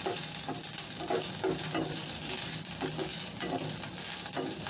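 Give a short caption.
Chopped ginger and grated garlic sizzling in a little oil in a non-stick pan, with a wooden spatula stirring and scraping through it in frequent short strokes.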